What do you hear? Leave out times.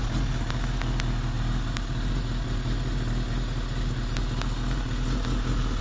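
Suzuki GSX-R1000 K5's 999 cc inline-four idling steadily through a Yoshimura Tri-Oval short exhaust, with no revving.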